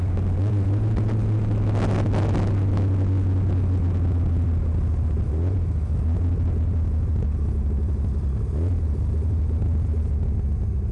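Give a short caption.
Motorcycle engine running steadily at road speed, with wind rushing over the microphone.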